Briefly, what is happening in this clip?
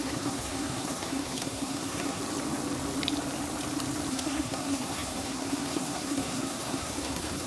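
Battered chicken pieces deep-frying in hot oil: a steady bubbling sizzle with scattered sharp pops and crackles, over a steady low hum.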